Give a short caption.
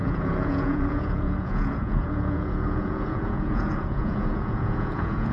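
Stock car engines running in a tight pack on an asphalt oval, heard from the car's roof: a steady, loud engine drone under a rush of noise.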